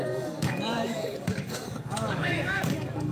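A volleyball being struck by hands during a rally, sharp slaps about four times, over the voices of players and spectators.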